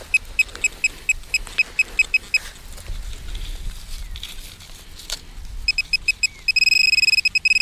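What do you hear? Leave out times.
Handheld metal-detecting pinpointer probed into a dug hole, beeping at a high fixed pitch: quick pulses.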